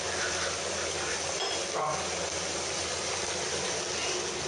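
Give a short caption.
Meat and vegetables sizzling in a shallow pan on a portable gas stove, a steady hiss, with several sharp clinks of chopsticks and tableware.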